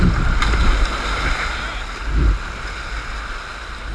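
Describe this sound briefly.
Wind buffeting the microphone over water sloshing and paddle splashes as a sea kayak is paddled through choppy tidal water.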